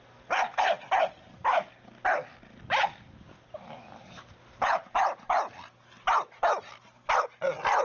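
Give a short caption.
Staffordshire Bull Terrier barking over and over in short runs of quick barks while playing with his ball.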